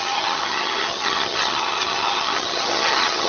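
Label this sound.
hair dryer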